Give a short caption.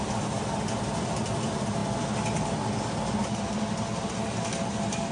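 Stainless-steel shrikhand mixing machine running, its motor and gears giving a steady hum with a light rattle as the blade churns hung curd.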